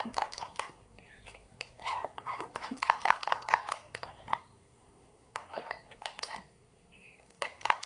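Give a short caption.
Wet batter of flour, margarine and water being squeezed and beaten by hand in a glass bowl.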